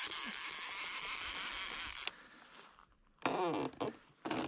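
Avet MXL two-speed reel's drag and clicker buzzing steadily for about two seconds as a fish pulls line off, then stopping abruptly. A short sound falling in pitch follows about a second later.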